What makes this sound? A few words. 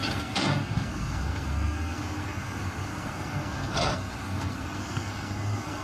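excavator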